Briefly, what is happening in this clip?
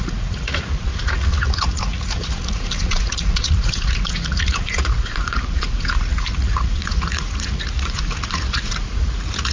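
Raccoon chewing and crunching dry kibble and peanuts close to the microphone: a continuous run of small, irregular crunches and smacks.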